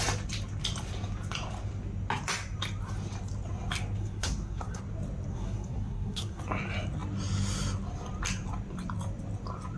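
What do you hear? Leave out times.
Close-miked chewing and biting of food.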